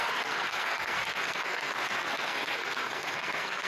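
Large audience applauding steadily: dense, even clapping from many hands.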